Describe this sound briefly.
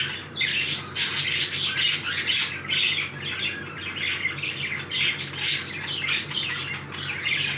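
Pet parakeets chattering and squawking without a break.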